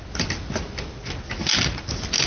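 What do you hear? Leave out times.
Hard plastic toy candy dispenser being handled: irregular clicks and knocks of plastic.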